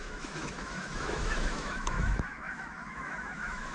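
Geese honking faintly, a scatter of overlapping calls, with a sharp click about two seconds in.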